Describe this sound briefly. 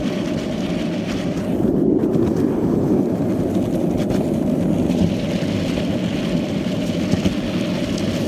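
Skateboard wheels rolling at speed over asphalt, ridden sitting down, street-luge style: a steady rumble with a hum, and a few sharp clicks and knocks from cracks and bumps in the path.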